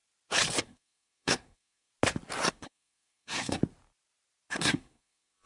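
Scuffing on a tile floor: about six separate short scrapes, each a fraction of a second long, with silence between them.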